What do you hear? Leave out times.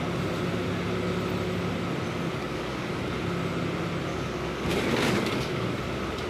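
The cabin of a moving city bus: engine and road noise run steadily as one low hum.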